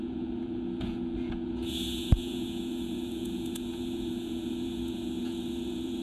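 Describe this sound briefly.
TIG welding arc tack-welding a stainless steel heat shield leg onto an exhaust pipe.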